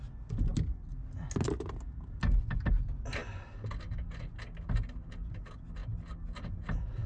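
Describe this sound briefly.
Metal clicking and rattling with a few heavier knocks as a Ford F-250 steering column is held up and its mounting nuts are started by hand under the dashboard.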